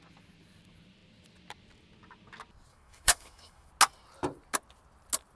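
A hammer striking parts in a Ford hatchback's open engine bay: five sharp blows in the second half, a little under half a second apart, the first the loudest, some leaving a brief metallic ring.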